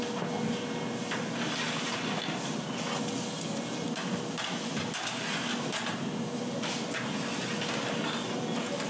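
Food-prep work noise: irregular sharp knocks and clatter over a dense background with a faint steady hum.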